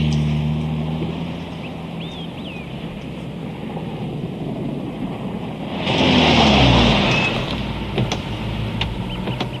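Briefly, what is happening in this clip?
A car driving by on a country road.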